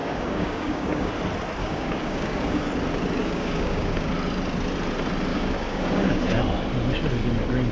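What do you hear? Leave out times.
Steady wind rumble on the microphone with road and traffic noise while riding a bicycle along a city street.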